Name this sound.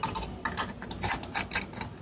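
clicks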